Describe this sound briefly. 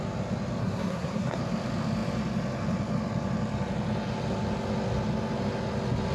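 Nissan Patrol 4x4's engine running steadily at low revs as it crawls through a shallow stream.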